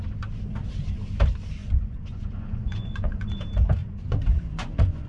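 Boat engine running steadily at low revs, a low hum, with several short sharp knocks scattered through it.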